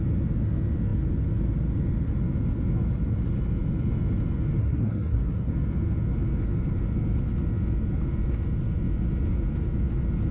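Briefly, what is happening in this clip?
Boeing 737-800 cabin noise from a window seat beside its CFM56-7B engine while the airliner taxis: a steady low rumble with several faint steady high tones from the engine.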